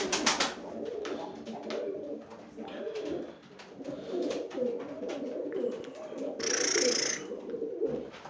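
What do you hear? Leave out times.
Several Turkish tumbler pigeons cooing continuously in a small loft room.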